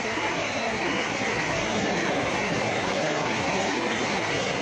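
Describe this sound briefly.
Steady wash of ocean surf on a beach: an even, unbroken hiss with no distinct strokes or calls.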